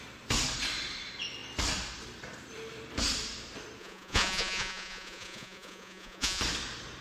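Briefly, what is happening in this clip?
Punches and kicks landing on a hanging heavy bag.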